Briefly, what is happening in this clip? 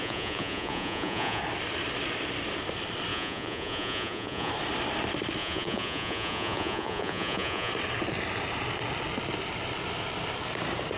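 Granular lawn fertilizer (Scotts Turf Builder UltraFeed) pouring from its bag into a broadcast spreader's plastic hopper: a steady hiss of granules pattering.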